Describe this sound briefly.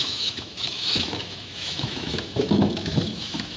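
Plastic wrapping crinkling and rustling as hands unwrap and handle a boxed electric motor.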